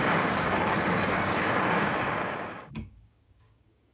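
Handheld gas torch flame hissing steadily, then shut off between two and three seconds in, followed by a single sharp click.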